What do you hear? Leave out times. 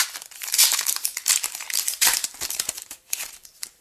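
Foil wrappers of 2006 Fleer Ultra football card packs crinkling as the packs are handled.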